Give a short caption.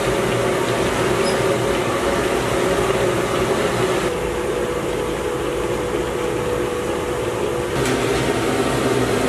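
Battered chicken pieces deep-frying in a large iron kadai of hot oil: a steady, loud sizzle and rumble.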